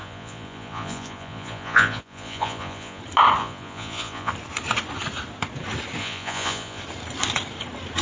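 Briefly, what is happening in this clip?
Low bubbling of a broth simmering in a pan, broken by a few sharp taps and clicks of utensils and packaging at the pan.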